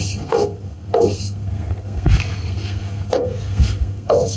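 Stylus tapping and scraping on the glass screen of an interactive whiteboard while writing: about five sharp taps roughly a second apart, with short scratchy strokes between them.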